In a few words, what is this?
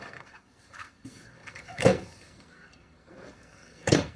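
door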